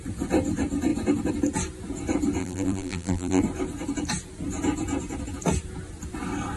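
Crayon drawing on a sheet of paper: faint, irregular short scratchy strokes as a small paw print is drawn.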